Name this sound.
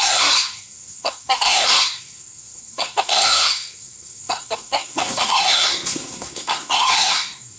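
rooster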